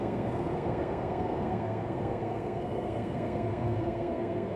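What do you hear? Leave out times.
Alstom Metropolis C830 metro train running through a tunnel, heard from on board: a steady rumble of wheels on rail with a continuous droning hum.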